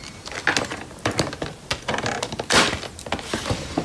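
Scoring carriage of a Vaessen Creative paper trimmer pressed and drawn along its rail over a cardstock strip: faint scraping and small clicks, with one sharp click about two and a half seconds in.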